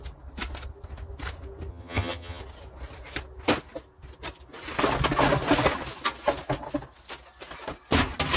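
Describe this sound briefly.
Irregular knocks, thuds and scraping of debris being pulled out and handled while a burnt building is gutted, with rustling bursts between the hits.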